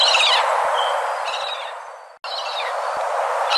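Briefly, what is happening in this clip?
Gulls calling, many short high cries over a steady hiss.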